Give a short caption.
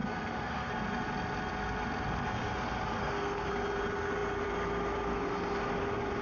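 16-inch 36V 250W brushless geared front hub motor spinning its wheel off the ground.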